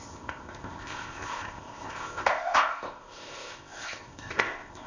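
Baked pizza being slid off a metal baking tray onto a wooden board: scraping and knocking on the tray, with a few sharp clatters about halfway through and another near the end.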